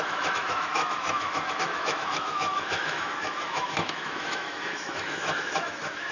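Repeated short scratching strokes of a tool scraping the green solder-mask enamel off the copper traces of a circuit board, with one sharp click about three and a half seconds in.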